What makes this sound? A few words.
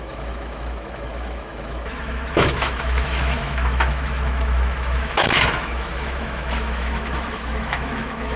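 vehicle engine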